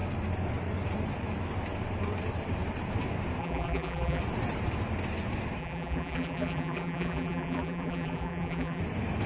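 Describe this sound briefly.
Hino RK8 R260 bus driving along, its diesel engine giving a steady low drone under continuous road noise.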